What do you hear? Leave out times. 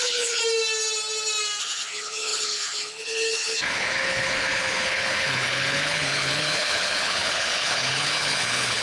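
A Dremel rotary tool with a cutoff disc whines at a steady high pitch.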